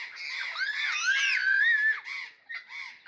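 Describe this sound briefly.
Macaws squawking loudly.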